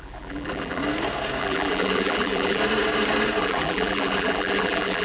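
Singer 401A Slant-o-Matic sewing machine starting up about half a second in and running steadily, its motor held on by a clamp pressing the button-style foot controller. It runs kind of noisy, as the machine has not yet been restored.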